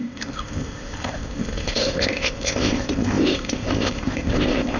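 A person biting and chewing fresh lychees close to the microphone: wet bites and mouth smacks with sharp clicks, the loudest about two seconds in.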